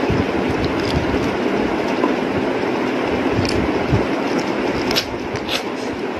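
Steady rushing background noise, with a few light clicks about halfway through and near the end from fingers mixing and picking up rice from a plate while eating by hand.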